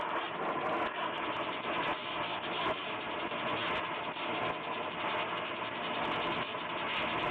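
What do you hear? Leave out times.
Brazing torch flame hissing steadily against the copper stubs of a new reversing valve as they are heated to braze them into the refrigerant lines.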